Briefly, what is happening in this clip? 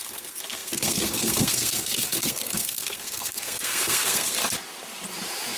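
A landing net full of small fish emptied onto a boat's deck.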